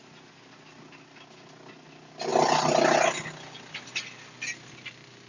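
Waste wood chipper machine running with a steady hum. About two seconds in comes a loud, rough burst lasting about a second, followed by a few sharp knocks.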